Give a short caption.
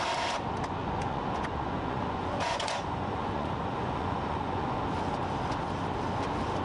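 Epson ET-3760 EcoTank inkjet printer printing a photo.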